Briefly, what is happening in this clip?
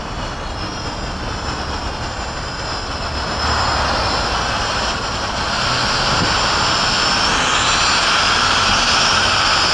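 Hubsan H502E quadcopter's propellers whining as it flies nearby.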